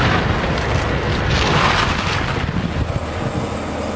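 Heavy demolition machinery running: a steady engine rumble mixed with noise, swelling briefly about two seconds in.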